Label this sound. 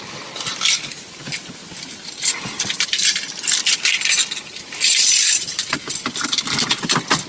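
car chime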